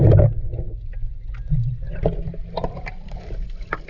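Water splashing and sloshing around a GoPro held at the surface, the microphone dipping in and out of the water. The loudest splash comes right at the start, followed by scattered smaller splashes and knocks over a low rumble.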